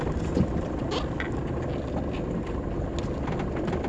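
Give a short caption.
Mitsubishi Pajero Mk2 driving over a rough, rocky dirt track, heard from inside the cabin: the engine's steady low drone with frequent clicks and rattles as the vehicle bumps along.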